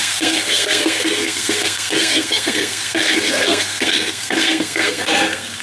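Slotted metal spatula scraping and tossing crushed garlic and bird's eye chillies in a hot wok, over a light frying sizzle. The strokes come about twice a second and ease off near the end.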